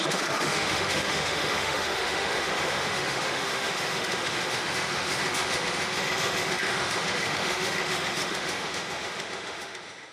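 An engine running steadily at idle, fading out near the end.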